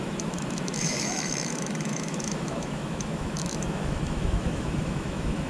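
A spinning reel being cranked while a hooked trout is played, with a brief high whirring hiss about a second in and a few sharp clicks over steady outdoor noise.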